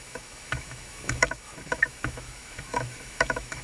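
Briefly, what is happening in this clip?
Handling noise on a handheld camera carried while walking: irregular knocks, clicks and rustles over a steady low rumble.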